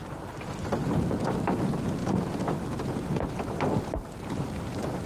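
Small ice pellets from fog seeding falling and landing on gravelly ground: a soft steady hiss with scattered light ticks at irregular intervals.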